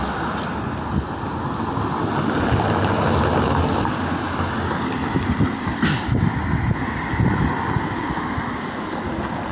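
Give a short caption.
Road traffic.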